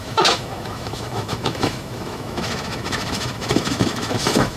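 Hands handling a cardboard laptop box: short scrapes and rubs of fingers on cardboard, loudest about half a second in and again near the end as the lid is slid up off the base.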